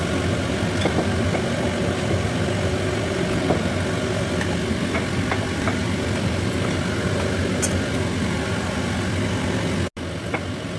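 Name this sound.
hum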